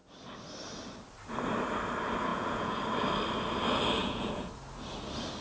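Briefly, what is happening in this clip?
A woman breathing slowly and audibly.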